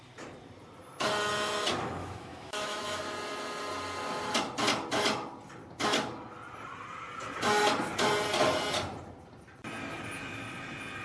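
Motor-driven lifting gear running in short start-stop bursts with a steady whine as a large log slab is raised and shifted, with a few clanks of metal. A steady machine hum takes over near the end.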